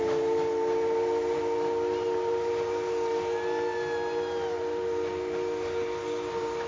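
Steam locomotive's chime whistle sounding one long, steady blast of several notes together over a background hiss of steam.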